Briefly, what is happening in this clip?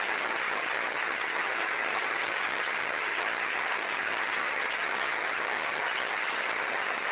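Audience applauding, an even, unbroken clapping.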